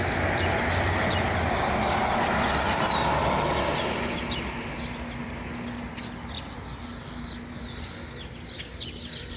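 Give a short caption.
Small birds chirping outdoors at dawn, many short high calls coming thick and fast, over a steady low hum.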